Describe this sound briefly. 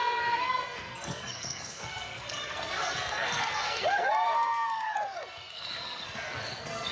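Basketball game sounds on a hardwood gym floor.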